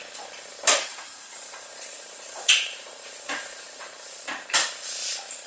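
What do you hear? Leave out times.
A man chewing rotisserie chicken.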